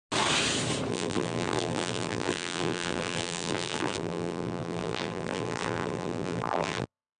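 Scrubbing and wiping a grimy metal milling-machine casting by hand over an aluminium sheet pan: a run of rubbing, scraping strokes with a few small clicks. Near the end a sharp metallic knock, the loudest sound, as the casting bumps against the pan.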